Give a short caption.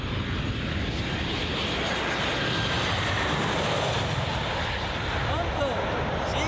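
An airplane passing low overhead.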